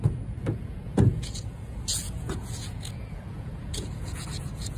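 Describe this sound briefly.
A hand and towel rub vinyl decal transfer tape onto a car's rear window glass, giving faint scraping and crackling over a steady low rumble.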